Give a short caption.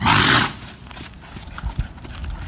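Young Thoroughbred gelding trotting on sand footing, hooves thudding softly, with two hard snorts through the nose.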